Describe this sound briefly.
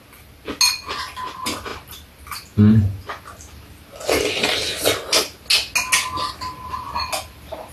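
Close-up eating sounds: chewing and slurping, with chopsticks and spoons clicking against dishes and bowls.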